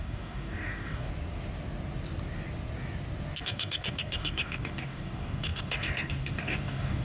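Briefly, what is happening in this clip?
Black francolin giving short harsh calls.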